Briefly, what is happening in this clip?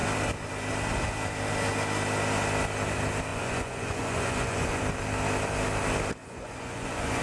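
Motorcycle engine running steadily under way, with wind rushing over the microphone.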